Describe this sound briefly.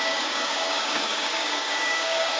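Dyson DC24 Multi Floor upright vacuum cleaner running with a steady motor whine as it is pushed over a wood floor.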